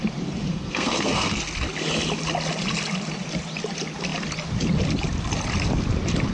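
Water splashing and lapping against the hull of a sit-on-top kayak as it moves through choppy sea, with a louder splash about a second in, and wind on the microphone.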